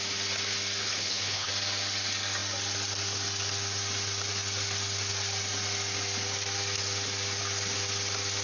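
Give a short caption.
Automated MCB box clamping and screw-driving machine running, with its vibratory bowl feeder feeding screws. It makes a steady low buzz with a high hiss over it, unchanged throughout.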